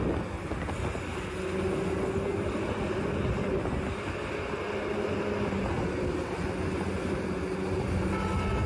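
Large Caterpillar hydraulic excavator's diesel engine running steadily under load as it loads soil into a dump truck, a dense, even engine noise with a faint steady hum.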